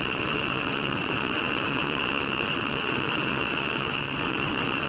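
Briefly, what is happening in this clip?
Boucher petrol blow torch burning steadily: an even, loud rushing hiss with a constant high-pitched note running through it.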